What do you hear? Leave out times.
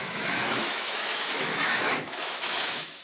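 Wide hand scraper blade scraping popcorn (stipple) texture off a drywall ceiling in many quick, irregular strokes.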